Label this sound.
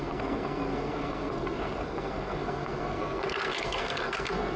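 slide projector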